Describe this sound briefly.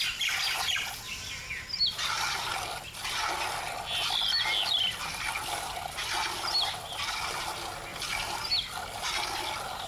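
Hand-milking: jets of milk squirting into a steel pail in a quick, steady rhythm.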